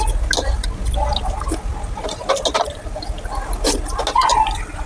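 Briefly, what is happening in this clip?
Close-up eating sounds: chewing and slurping, with scattered sharp clicks of a metal fork and spoon against the bowl.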